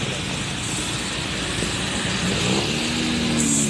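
Street traffic with vehicle engines running close by; about two and a half seconds in, one engine's pitch rises and then holds steady. A brief high-pitched sound comes near the end.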